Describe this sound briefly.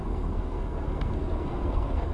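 Road noise inside a moving car, recorded by its dashcam: a steady low rumble of engine and tyres.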